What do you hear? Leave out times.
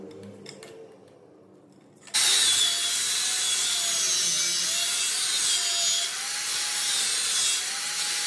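Angle grinder with an abrasive cutting disc cutting into the steel shell of a refrigerator compressor.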